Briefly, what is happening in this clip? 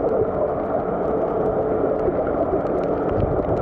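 Steady muffled water noise picked up by a camera filming underwater.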